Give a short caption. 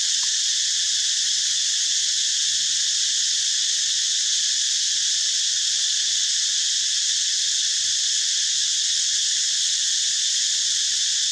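A steady, high-pitched insect chorus drones on unbroken, with no pauses or change in level.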